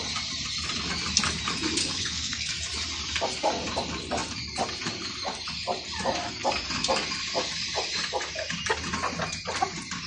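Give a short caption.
Flock of native chickens pecking feed from a bowl.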